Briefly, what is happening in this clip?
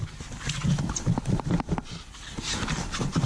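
Walleye fillets and dry batter being shaken hard in a lidded plastic Batter Pro shaker.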